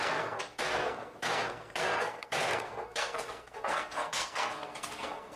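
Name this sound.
metal clanging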